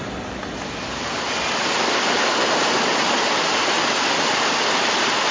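Large shop fans blowing a strong breeze of about 14 mph: a steady rush of air that grows louder about a second in, then holds level.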